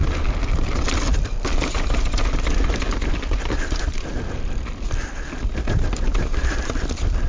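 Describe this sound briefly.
Canyon Sender downhill mountain bike descending a rocky, rough trail at speed: continuous tyre roar over gravel and stones with frequent clattering knocks from the bike and suspension, under heavy wind rumble on the microphone.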